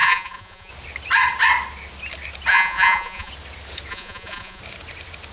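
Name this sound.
puppy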